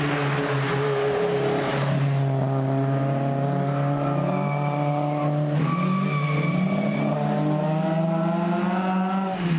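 Fiat Ritmo Abarth 130TC cars with twin-choke Weber carburettors, their twin-cam four-cylinder engines running hard through a bend, the engine note rising and falling as they accelerate. The sound stops abruptly near the end.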